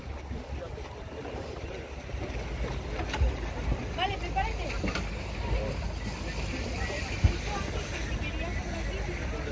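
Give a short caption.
Wind noise buffeting a phone microphone outdoors, a steady low rumble with a few short low thumps, under faint distant voices.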